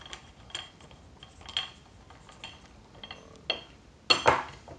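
Telescoping light-stand pole being pulled out, giving a series of small clicks and clinks, with one louder knock a little after four seconds in as the pole is stood on the desk.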